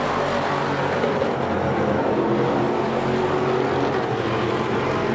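Dirt modified race cars running at speed around the track, several V8 engines blending into a steady, loud din.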